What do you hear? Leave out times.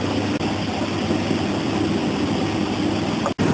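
A silicone spatula spreading thick batter in a square aluminium cake pan, knocking against the metal sides in scattered sharp clicks over a steady background hum.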